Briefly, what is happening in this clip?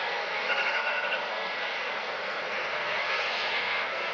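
Jet engines of a taxiing Icelandair Boeing 757 running at low taxi power.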